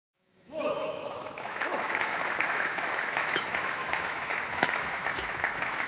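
Badminton rally in a sports hall: sharp cracks of rackets striking the shuttlecock, about five over the last few seconds, over steady crowd noise and applause that starts suddenly about half a second in and fades toward the end.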